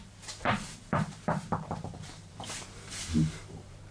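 A tennis ball bouncing on the floor: a sharp hit, then bounces coming quicker and softer as it settles.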